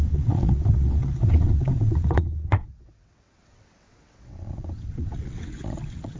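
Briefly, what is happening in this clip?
Launching and paddling a plastic fishing kayak.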